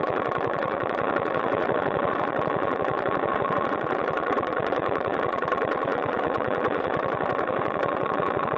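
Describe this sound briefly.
Briggs & Stratton single-cylinder lawnmower engine running steadily with a knock from the crankcase. The owner is unsure of its cause and suspects improper combustion or a worn, loose part; the oil is not low.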